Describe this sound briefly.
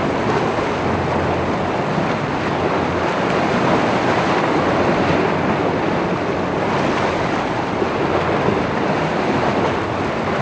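Waves and churning water with wind buffeting the microphone, under the low drone of large outboard motors on boats running through rough water.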